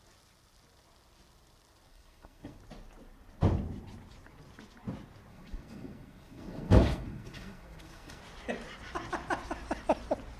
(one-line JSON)
{"title": "Saint-Nazaire, France - Ambiance à l'Atelier (OMJ)", "date": "2015-10-27 15:40:00", "description": "Clément, Etan, Juliette, Shanonn, Blandine et Stéphane vous invitent à découvrir l'ambiance conviviale qui règne à l'Atelier de l'Office municipal de la Jeunesse.", "latitude": "47.29", "longitude": "-2.26", "altitude": "22", "timezone": "Europe/Paris"}